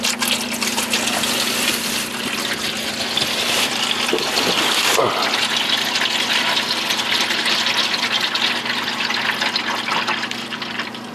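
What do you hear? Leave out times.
Engine oil draining from the oil pan's drain hole and splashing into a drain pan.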